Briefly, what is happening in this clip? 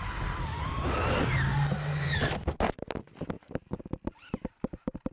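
Electric motor of a Traxxas RC car whining at speed, its pitch rising and falling.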